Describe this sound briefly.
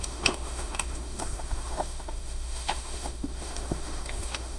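Close-up chewing of a crispy fried chicken drumstick coated in butter chicken sauce: scattered wet mouth clicks and smacks, irregular, over a faint steady low hum.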